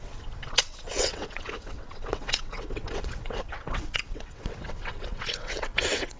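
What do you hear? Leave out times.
Close-miked eating sounds: biting into and chewing a strip of chili-dusted pork belly, in irregular bites and chews.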